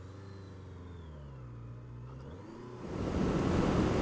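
Honda CB650F's inline-four engine pulling away, its pitch rising and falling as it accelerates. About three seconds in, the sound jumps to a much louder rush of wind noise over the engine at highway speed.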